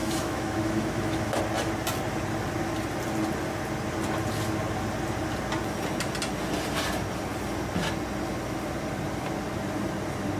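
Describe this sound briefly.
Hot broth poured from a stockpot into a bowl of glass noodles and greens.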